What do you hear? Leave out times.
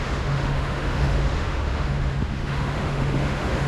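Ferry's engine running steadily with a low drone, over the rush of water along the hull and wind buffeting the microphone.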